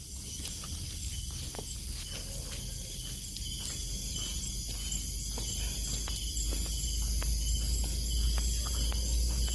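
Night chorus of crickets and other insects: a steady, high-pitched trilling in several bands, over a low hum that grows slowly louder.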